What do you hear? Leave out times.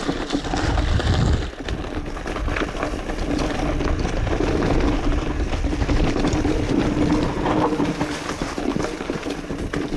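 Mountain bike ridden along a rocky dirt singletrack: tyres rolling and crunching over dirt and stones, with frequent rattles and knocks from the bike over the bumps and a low rumble throughout.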